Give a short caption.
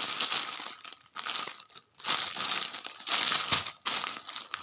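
Clear plastic polybag crinkling and rustling in irregular bursts as it is handled and opened around folded fleece blankets.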